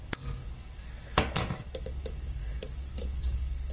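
Metal-on-metal taps on a line wrench fitted to the brake line nut of a VW Bus front brake caliper, knocking it to break the fitting loose. One sharp tap, then two louder ringing taps close together about a second later, followed by faint small clicks.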